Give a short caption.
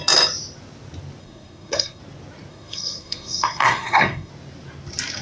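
Kitchen clatter as a blender jar is lifted off its base and knocks against a metal mesh strainer.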